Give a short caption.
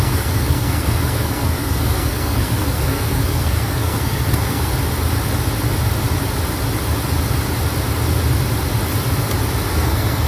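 Steady low rumble of a 2001 Chevy Cavalier's engine running, heard from inside the car's cabin.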